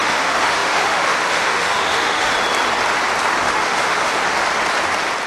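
A large audience applauding together in a standing ovation. The applause is dense and even, and fades out near the end.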